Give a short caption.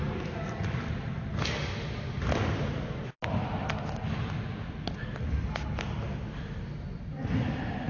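A basketball bouncing and the thuds of jumps landing on a hardwood gym floor, scattered over a steady rumble of room noise in a large hall.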